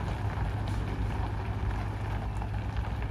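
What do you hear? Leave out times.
Road train of side-tipper trailers rolling past at low speed: a steady low rumble from the tyres and the distant prime mover's engine.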